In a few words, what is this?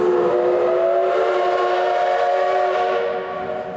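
steam whistle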